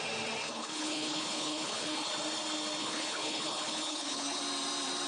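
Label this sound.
machine tool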